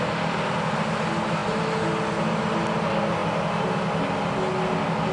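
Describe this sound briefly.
Combine harvester running steadily while unloading grain through its auger into a trailer.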